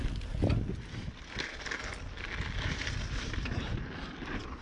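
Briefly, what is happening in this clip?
Mountain bike riding down a dirt trail: tyres rolling over rough ground, with frequent clattering knocks and rattles.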